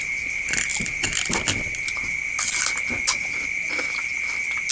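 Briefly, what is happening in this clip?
Biting into and chewing crisp, juicy belimbing wuluh (bilimbi) fruit, heard as many short, sharp crunches and wet mouth clicks.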